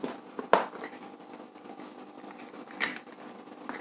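Light bulbs being fitted into plastic lamp holders by hand: light scraping and small clicks of the metal caps in the holders, with two sharper clicks about a second in and near three seconds in, over a faint steady hum.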